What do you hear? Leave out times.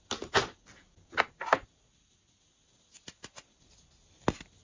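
A dozen or so sharp plastic clicks and taps, scattered and irregular, from a small screw-top lip balm jar being handled and twisted open.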